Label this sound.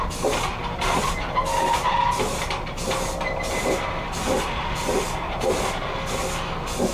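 spray can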